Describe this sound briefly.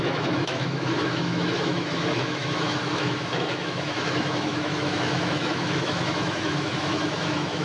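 Electric motor of a hopper-fed grater machine for detergent powder running steadily, with a constant hum.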